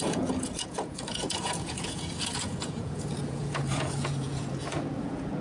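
Scattered light clicks and taps of plastic parts and a flat ribbon cable being handled and fitted inside an opened inkjet printer, over a faint steady hum.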